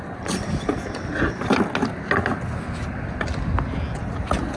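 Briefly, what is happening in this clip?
Scattered skateboard clacks and knocks on concrete.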